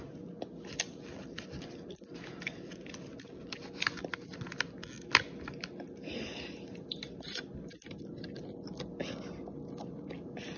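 A child chewing a mouthful of milk chocolate close to the microphone: scattered small clicks and wet mouth noises, with a couple of sharper clicks in the first second.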